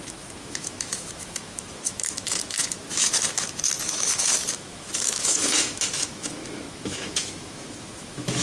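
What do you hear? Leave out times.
A small plastic zip-lock bag of carbon brushes being handled, crinkling and rustling in short bursts.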